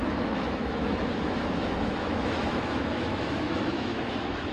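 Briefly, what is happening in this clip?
Boeing 787-9 airliner with Rolls-Royce Trent 1000 turbofans passing close overhead on final approach with gear down. It makes a loud, steady jet rumble whose pitch shifts slowly as it goes by.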